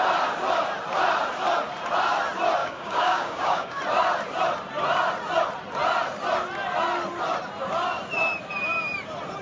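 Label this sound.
crowd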